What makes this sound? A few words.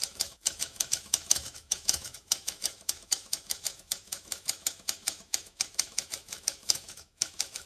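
typewriter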